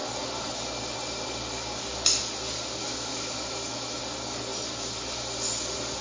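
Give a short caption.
Dog nail clippers snipping the tips off a St. Bernard's nails.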